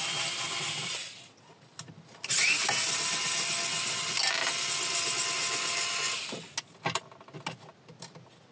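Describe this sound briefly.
Small cordless electric screwdriver running in three bursts.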